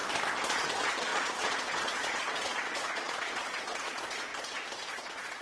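Audience applauding after a poetry reading, the dense clapping gradually fading out.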